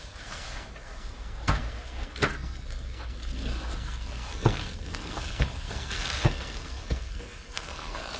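Masons working wet cement mortar on a wall top: scattered short taps and scrapes of tools and hands on the mortar, about one half a second in places, over a low steady rumble.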